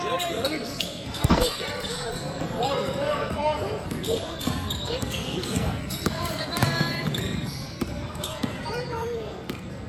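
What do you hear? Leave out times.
Basketballs bouncing on a hardwood gym floor during a game, with spectators' voices and shouts throughout, all echoing in a large gymnasium.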